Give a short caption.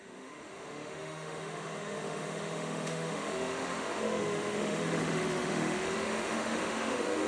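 A c.1929 Hoover Model 575 upright vacuum cleaner.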